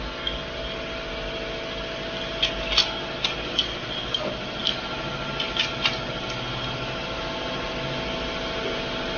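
Light metallic clicks and taps of metal engine parts and hand tools being handled, scattered irregularly over a few seconds, over a steady background hum.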